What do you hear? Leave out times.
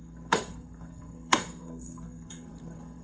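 Dialysate trickling from a home hemodialysis machine's sample line into a small plastic cup, a sample of the fresh batch drawn for a color-chart check, over the machine's steady hum.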